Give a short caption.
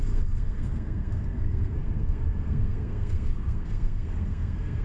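Scania OmniLink city bus's diesel engine and road noise heard from inside the cabin, a steady low rumble.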